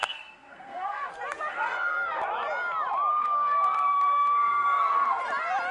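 A bat hits the ball with a sharp crack with a short ringing tail, a fraction of half a second in. Spectators then yell and cheer, building into many overlapping shouts, one voice holding a long yell for about two seconds.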